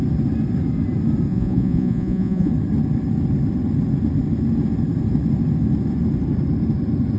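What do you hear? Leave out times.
Steady low roar inside a jet airliner's cabin in flight: engine and airflow noise from a seat over the wing, unchanging throughout.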